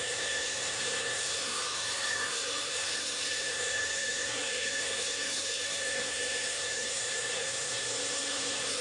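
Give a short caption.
CNC milling machine cutting aluminium with a carbide end mill: a steady high motor and spindle whine over the cut.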